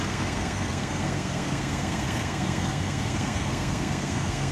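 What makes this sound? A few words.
engine hum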